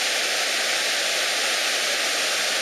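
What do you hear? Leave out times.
Waterfall and river rapids.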